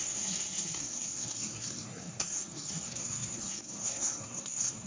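Oil sizzling in a hand-beaten iron kadai as pieces fry, with a metal spatula stirring and scraping against the pan several times in the middle.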